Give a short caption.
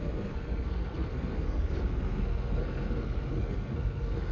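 Steady low rumble heard inside a car's cabin as it drives through heavy rain and standing water, with rain beating on the roof and windscreen over it.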